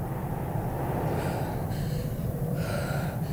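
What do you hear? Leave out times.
A woman's ragged, strained breathing with gasps and sobbing breaths, repeated irregularly over a steady low drone.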